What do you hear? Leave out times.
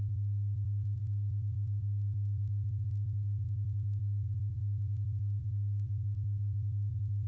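Steady 100 Hz test tone from a 50-year-old calibration tape played on a Sony TC-350 reel-to-reel deck, the low-frequency tone used to check that the speakers are wired in phase.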